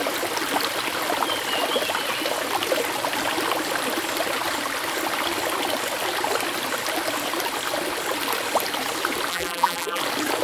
Hualong Ln., Yuchi Township - Upstream streams
Upstream, streams sound, Birds called
Zoom H2n MS+XY +Spatial audio
Nantou County, Puli Township, 華龍巷, 8 June 2016